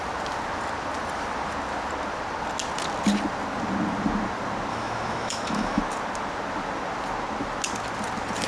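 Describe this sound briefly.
Spring-loaded bonsai pruning scissors snipping Lebanon cedar twigs.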